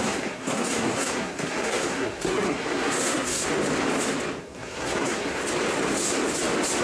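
Bare feet shuffling on a foam mat and gi fabric rustling as two people grapple, with two sharp thumps about a half and two and a half seconds in.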